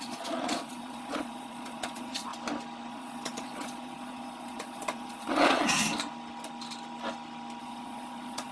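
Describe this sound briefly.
A steady motor-like hum.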